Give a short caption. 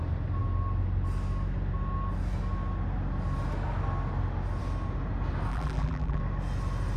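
Tow truck backing up.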